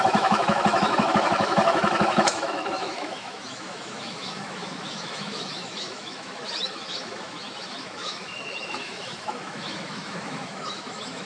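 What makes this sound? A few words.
vehicle engine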